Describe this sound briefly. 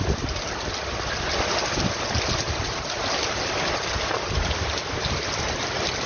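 Heavy rain pouring down in a steady, loud hiss, with irregular low rumbles throughout.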